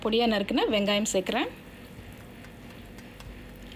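Cumin seeds and whole spices frying in hot oil in a pot, stirred with a wooden spatula: a faint steady sizzle, heard on its own in the second half once the talk stops.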